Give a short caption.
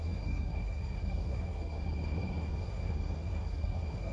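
Cessna 172 Skyhawk engine and propeller droning steadily in the cockpit on final approach, with a steady high-pitched whine running over the drone the whole time.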